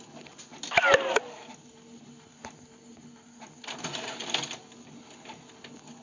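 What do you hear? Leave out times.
Canon G3411 and Epson L132 ink-tank inkjet printers printing in fast mode: a steady whir of the print-head carriage and paper-feed rollers.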